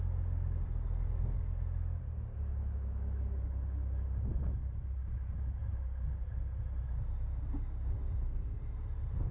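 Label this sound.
dump truck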